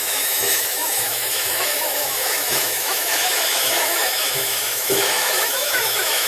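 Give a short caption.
Steady hissing workshop noise from metal repair work.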